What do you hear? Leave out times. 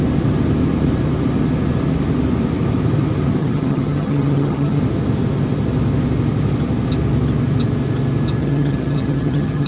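Vehicle engine running steadily with road noise while driving up a mountain road.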